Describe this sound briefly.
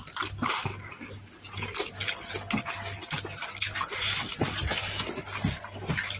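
Close-up eating sounds from crispy fried chicken being torn apart by hand and chewed: irregular small crackles, crunches and mouth smacks.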